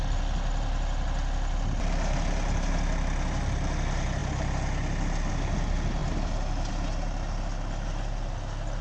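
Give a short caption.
John Deere tractor's diesel engine running steadily while powering a Redlands round baler as it picks up and bales straw.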